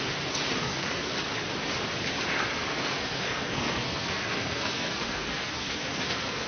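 Water pumped up from a sump pouring from a plastic pipe and splashing steadily onto a deck as it is rinsed down, a continuous rain-like hiss.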